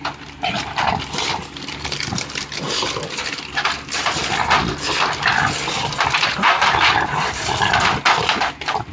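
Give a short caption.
American bully dog eating raw meat in her crate.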